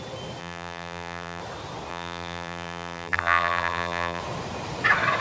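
A wild turkey gobbler gobbling twice, the first gobble a little over two and a half seconds in and the second about two seconds later, each a rapid rattling call of about a second.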